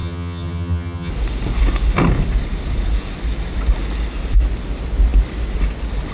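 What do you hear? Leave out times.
Water lapping against the hull of a small drifting boat, with a low wind rumble on the microphone and a few scattered knocks.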